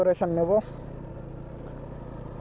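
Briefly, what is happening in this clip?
Motorcycle engine running under way, with steady wind and road noise from the rider's seat.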